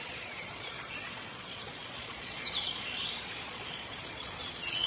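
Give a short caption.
Woodland birdsong: many small birds chirping and calling over a steady background hiss.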